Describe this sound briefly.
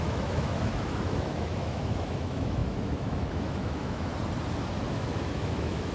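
Steady rushing of river water at a waterfall, an even hiss that holds constant, with wind rumbling on the microphone.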